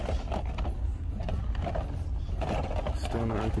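Carded action figures in plastic blister packs rustling and clacking as a hand flips through them on a peg hook, a string of quick crinkles and clicks. A steady low hum runs underneath.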